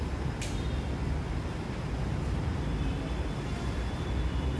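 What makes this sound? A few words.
background rumble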